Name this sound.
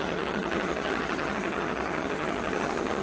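steam locomotive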